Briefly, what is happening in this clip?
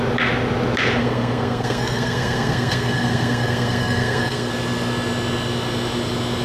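Coffee-shop work sounds.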